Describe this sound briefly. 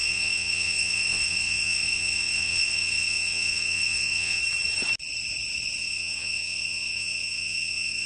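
Insects trilling steadily at a high, even pitch over a low hiss.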